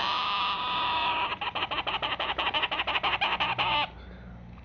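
Young hand-raised corella chick calling: a long harsh rasping call, then a fast run of rasping pulses at about ten a second, and another harsh call near the end.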